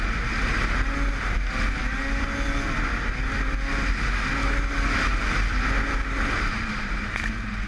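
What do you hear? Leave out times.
Arctic Cat M8000 snowmobile's two-stroke twin engine running under throttle through deep powder, its pitch rising and falling with the throttle.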